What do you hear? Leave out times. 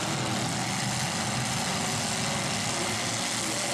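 Engines of several 1980s demolition-derby cars running and revving together, loud and continuous, their pitch rising and falling as the cars maneuver.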